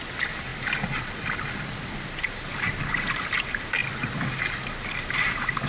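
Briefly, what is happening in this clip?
Kayak paddle strokes in calm creek water: the blades dipping and dripping.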